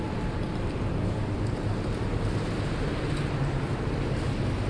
walking from outside West entrance across the station, lingering a bit in the empty hall, walking out front entrance…